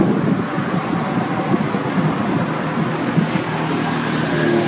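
Steady outdoor background noise with a few soft low knocks, and a low hum that comes in near the end.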